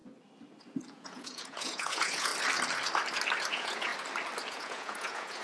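Audience applauding, building up from quiet over the first two seconds and then going on steadily, with a single knock about a second in.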